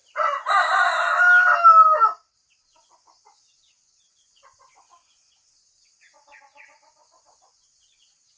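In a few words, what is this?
rooster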